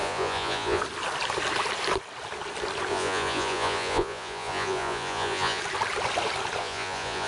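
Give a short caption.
Outdoor lakeside ambience: a steady rushing hiss of water and air noise.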